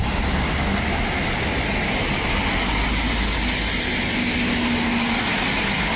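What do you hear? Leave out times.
Car driving on a rain-wet street, heard from inside the car: a low road rumble with tyres hissing on the wet surface.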